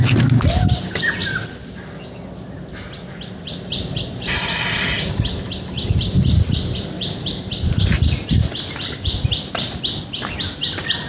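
A small bird chirping in a quick, even series of short high notes, about four a second. A brief hiss comes about four and a half seconds in, and a few low thumps come near the end.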